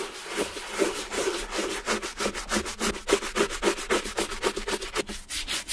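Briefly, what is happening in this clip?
A wooden-handled brush scrubbing soapy lather into the leather of a Red Wing boot in quick back-and-forth strokes.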